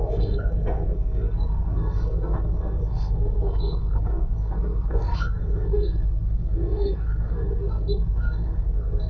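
Regional train running at speed, heard from inside the passenger carriage: a loud, steady low noise from the wheels and running gear on the track.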